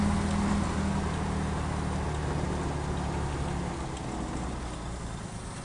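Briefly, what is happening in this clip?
Chrysler M37CDN army truck's 251 flathead six running steadily under way, heard from inside the cab.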